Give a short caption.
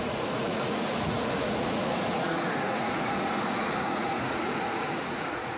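Passenger train hauled by an electric locomotive rolling past on the far track: a steady rumble of wheels on rails with a faint squeal of the wheels.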